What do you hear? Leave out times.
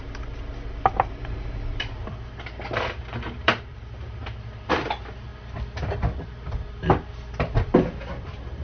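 Scattered light clicks and clinks of small metal fishing-reel parts and tools being handled and set down on a wooden workbench, about ten at uneven intervals, over a steady low hum.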